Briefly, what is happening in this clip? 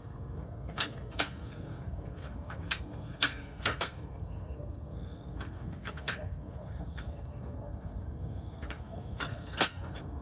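About a dozen sharp metal clicks and clacks at irregular intervals, from an aluminium multi-position folding ladder as it is handled and its hinge locks are set. Under them runs a steady high-pitched drone of insects.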